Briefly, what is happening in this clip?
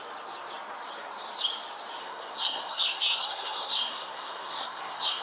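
Morning chorus of several songbirds: quick high chirps and trills overlapping throughout.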